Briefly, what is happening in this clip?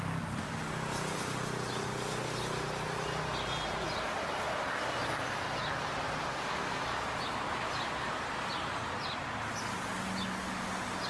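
City street ambience.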